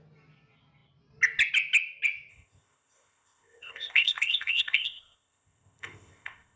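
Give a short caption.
Yellow-vented bulbul (trucuk) singing in repeated bursts.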